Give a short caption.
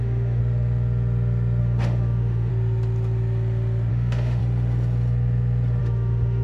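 Mini excavator's diesel engine running steadily while the machine works.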